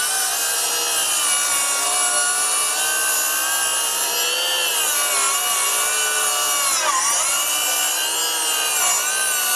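DeWalt DCS570 20V 7-1/4-inch cordless circular saw with a thick-kerf blade running under load, ripping lengthwise through dimensional lumber. Its motor whine sags and recovers as the blade works through the wood, with one deeper dip about six and a half seconds in.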